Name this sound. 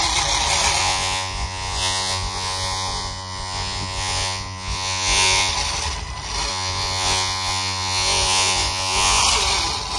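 RC truck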